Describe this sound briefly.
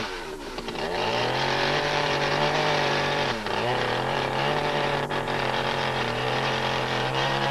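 Two-stroke chainsaw running under load, cutting into a hickory log. Its engine pitch sags and climbs back again and again as the chain bites into the wood.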